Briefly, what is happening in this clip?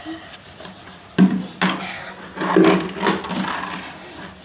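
A plastic bucket knocking and scraping against concrete stairs as a toddler drags it up the steps by its wire handle, in irregular thuds and scrapes.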